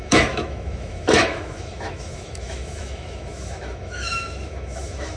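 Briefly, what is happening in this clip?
Sharp plastic clicks and snaps from handling a cat6 cable in a hand-held crimp-and-strip tool and working the wires by hand, over a low steady hum.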